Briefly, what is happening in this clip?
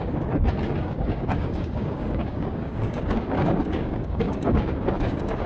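A military-style Jeep driving along a forest road: the engine running steadily under way, with constant irregular rattling and knocking from the open body over the rough surface.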